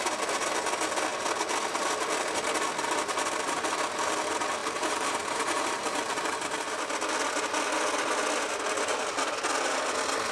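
Small battery-powered electric motor and plastic gear drive of a vintage Marx Big Alarm toy fire truck running steadily, raising the firefighter boom and basket.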